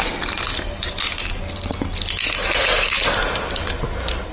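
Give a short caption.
Eggshells crackling and crinkling in a steady run of small irregular clicks as eggs are cracked and peeled by hand.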